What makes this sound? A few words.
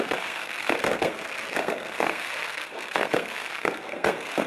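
fireworks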